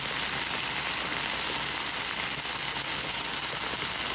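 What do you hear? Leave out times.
Ground beef and onions sizzling steadily in a frying pan while being stirred with a wooden spoon.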